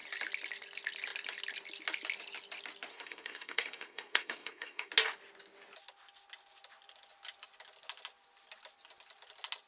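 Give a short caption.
Clinks and knocks of glass bottles and a steel ladle against a plastic bucket.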